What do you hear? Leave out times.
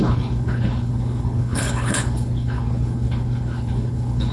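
Plastic sewing clips clicking, a handful of separate clicks as they are picked from a pile and snapped onto the edge of fabric, over a steady low hum.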